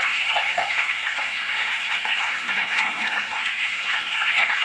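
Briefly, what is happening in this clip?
Hot oil sizzling steadily as battered food deep-fries, a dense hiss full of small crackling pops.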